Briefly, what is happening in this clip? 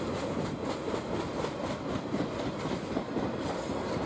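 A long string of loaded sugarcane hopper cars rolling past on the rails. It makes a steady rumble of steel wheels with repeated clicks of the wheels over the rail.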